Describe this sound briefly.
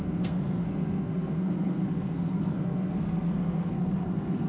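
Steady drone inside the cabin of a Boeing 747-400 airliner: jet engine and airflow noise with a strong low hum, unchanging throughout, with a few faint clicks.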